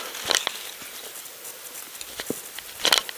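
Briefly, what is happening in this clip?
Airsoft gunfire.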